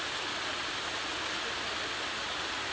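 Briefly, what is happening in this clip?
Steady, even rushing of flowing creek water over rock ledges.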